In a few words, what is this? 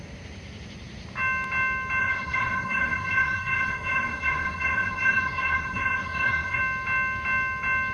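crossing bell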